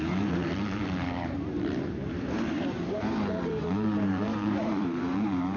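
Several motocross bikes' engines revving, their pitch rising and falling constantly as they ride the track.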